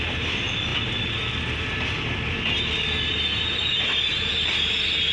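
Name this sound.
train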